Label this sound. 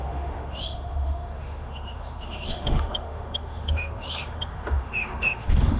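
songbird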